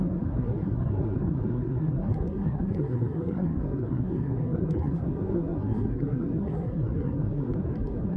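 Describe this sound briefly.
Steady low rumble of a car driving along the road: tyre and engine noise with no change in pace.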